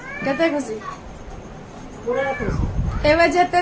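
A woman's voice in short, high, drawn-out calls, one rising and one rising and falling, then laughing in quick even pulses in the last second.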